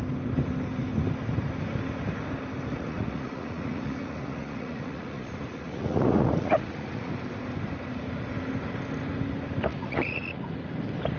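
Road and wind noise from riding an electric motorcycle in traffic, with a steady low hum through most of it. The noise swells briefly about six seconds in and rises again near the end.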